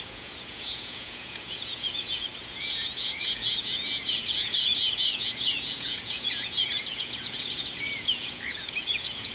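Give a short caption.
Wild birds chirping and trilling together in a busy chorus over a faint steady background.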